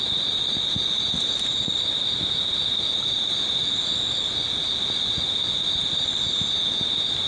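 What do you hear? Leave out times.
Crickets trilling in a steady, high-pitched chorus.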